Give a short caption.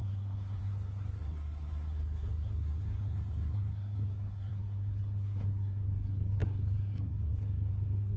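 Mercedes A45 AMG's turbocharged 2.0-litre four-cylinder engine idling steadily, a low even hum.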